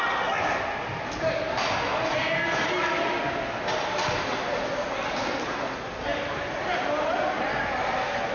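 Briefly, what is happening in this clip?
Ice hockey play in a rink: repeated sharp slams and thuds of the puck, sticks and players hitting the boards and glass, over a background of voices.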